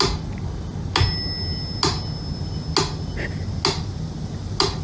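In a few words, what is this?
metronome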